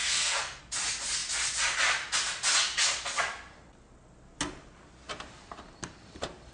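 Air blower hissing in several strong blasts for about four seconds, blowing dust off a PC graphics card. After it stops, a few sharp clicks and knocks as the card is fitted back into the motherboard slot.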